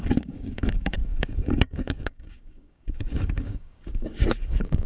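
Handling noise from a camera being gripped and repositioned at close range: irregular rubbing, scraping and knocking against the microphone, with a brief pause about halfway through.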